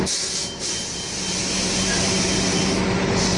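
A heavy vehicle's engine running steadily, with a loud hiss of released air starting suddenly about a quarter second in and lasting nearly three seconds, then a second, shorter hiss near the end.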